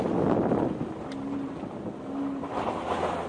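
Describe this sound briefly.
A car fording a shallow rocky river, heard from inside the car.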